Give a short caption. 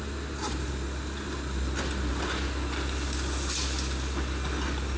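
Liebherr R924 B tracked excavator's diesel engine running steadily as its hydraulic demolition jaw breaks up a concrete building. Scattered cracks and knocks of breaking concrete and falling debris come through it.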